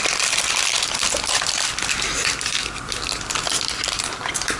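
Paper burger wrapper crinkling in the hands while a wasabi shrimp burger is bitten and chewed, a dense crackling that starts suddenly and is heaviest in the first two seconds.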